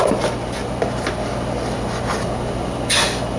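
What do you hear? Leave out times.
Metal spoon tapping and clinking against a stainless steel saucepan as cornstarch is spooned in onto sugar: a few light clinks.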